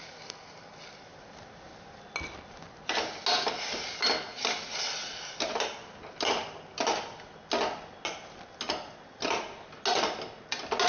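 Steel ladle stirring a watery vegetable gravy in a pressure cooker pot, scraping and knocking against the metal in a steady run of strokes about two a second. Water from the last pour trickles away at the start.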